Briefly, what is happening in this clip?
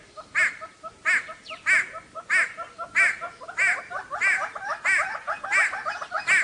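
Great hornbill calling.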